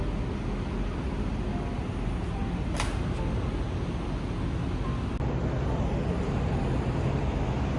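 Steady rumble of vehicles and machinery in a truck tyre shop bay, with a short sharp hiss about two and a half seconds in.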